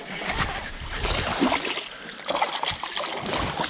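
Water splashing and sloshing as a hooked white bass is fought in at the surface on a fishing line. The splashing is irregular, with short clicks, and a little brighter about two and a half to three and a half seconds in.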